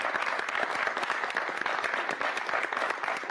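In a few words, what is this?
applause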